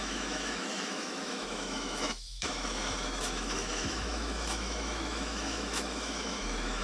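Steady hiss of a gas-cartridge blowtorch flame heating the aluminium crankcase of an AM6 two-stroke engine, done to free the crankshaft from the case. A brief break comes about two seconds in, then a sharp click.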